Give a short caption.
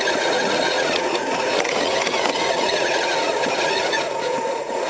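Electric motor and gearbox of a radio-controlled Tamiya TLT-1 crawler whining steadily as it drives over grass, heard close from a camera mounted on the car.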